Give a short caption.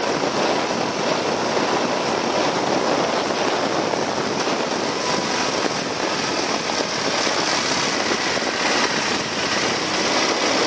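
Steady wind rush over the microphone and road noise from a Yamaha XT1200Z Super Ténéré motorcycle riding at speed, with no distinct engine note.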